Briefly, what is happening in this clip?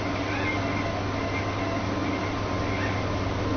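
Steady electrical hum from a running kitchen appliance, a low drone with a higher tone above it, and a few faint small ticks over it.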